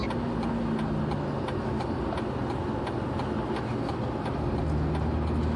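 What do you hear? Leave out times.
Steady engine hum and tyre and road noise inside a car's cabin while driving at highway speed.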